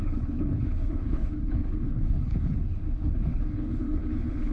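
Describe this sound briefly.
Steady low road and wind noise picked up by a camera mounted on a moving vehicle driving along a city street.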